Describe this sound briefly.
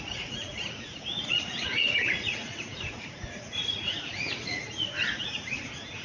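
Small birds chirping, faint.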